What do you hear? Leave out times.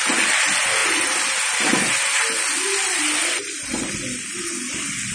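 Chicken pieces sizzling in hot oil in a wok, stirred with a metal spatula.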